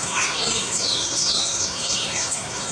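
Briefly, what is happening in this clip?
Songbirds chirping and singing, a busy run of quick downward-sweeping calls starting a moment in, over a faint even background noise.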